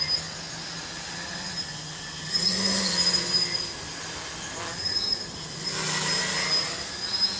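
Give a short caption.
Tricopter's three brushless outrunner motors (2216 900kv, 8x4.5 carbon-fibre props) buzzing in flight, the pitch wavering up and down with the throttle.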